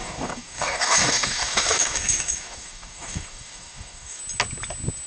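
Water splashing and sloshing around a fishing kayak, with wind rumbling on the microphone, most active about one to two seconds in. A single sharp knock about four and a half seconds in.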